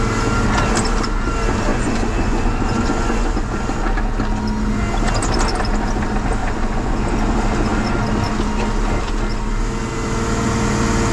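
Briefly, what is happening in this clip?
Cat 953C track loader's diesel engine running steadily, its muffler broken.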